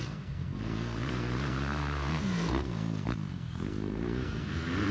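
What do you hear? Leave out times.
Dirt bike engine heard from on board, revving up and down over and over as the throttle is worked and gears change on a rough trail, with clattering and wind noise over it.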